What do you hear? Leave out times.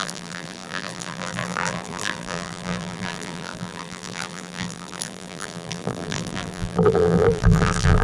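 Two dogs play-fighting on grass, panting and scuffling.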